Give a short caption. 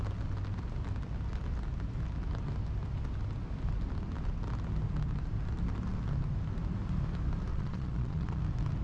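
Busy city street ambience: a steady rumble of traffic.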